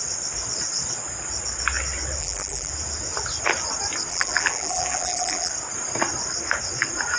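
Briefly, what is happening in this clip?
Autumn insect chorus: a steady, high-pitched, rapidly pulsing trill of crickets in woodland undergrowth. A few sharp clicks and snaps break in here and there.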